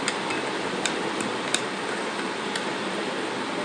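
Steady room hiss with a few faint ticks as salt is tipped from a small plate into a glass of water, then a sharper click near the end as the plate knocks against the glass rim.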